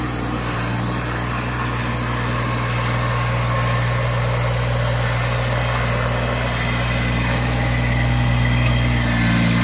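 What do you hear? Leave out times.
LS MT125 subcompact tractor's three-cylinder diesel engine running steadily as the tractor moves dirt with its front loader.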